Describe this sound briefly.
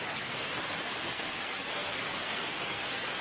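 Liquid oxygen tank trailer venting gas from its top vent during unloading: a loud, steady hiss that does not change.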